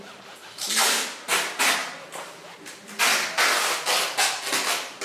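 A cloth rag rubbed back and forth across a painted canvas in quick, irregular scratchy swishes, blending and softening the wet oil paint of the sky.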